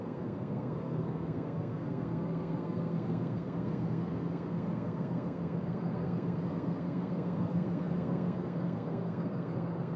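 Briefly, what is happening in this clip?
Car cruising at expressway speed, heard from inside the car: a steady drone of tyre and engine noise.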